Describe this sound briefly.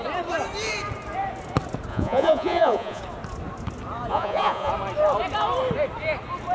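Players and coaches shouting on an outdoor football pitch, words unclear.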